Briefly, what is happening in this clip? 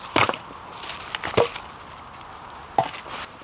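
Wood being chopped.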